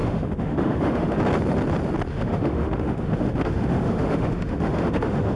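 Wind of about 40 km/h buffeting the camera's built-in microphone: a steady, low rumbling wind noise with gusts swelling and easing.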